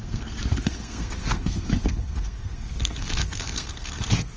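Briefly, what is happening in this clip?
Cardboard boxes being cut open with a knife and handled: repeated scraping, crackling and rustling of cardboard over a steady low rumble.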